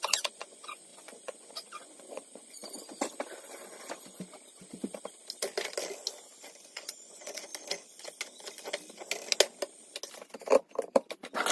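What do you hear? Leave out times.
Irregular light clicks, taps and scrapes of metal tongs and a tawa griddle pan being handled on a gas hob while chapatis are cooked and puffed over the flame.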